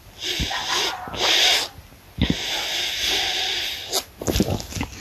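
Iced coffee sucked up through a paper straw: faint airy sucking in two long draws, with a short click near the end.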